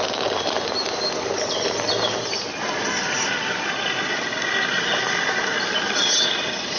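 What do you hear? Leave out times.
An RC rock crawler working over rock: faint motor and gear whine with tyres scrabbling and small knocks.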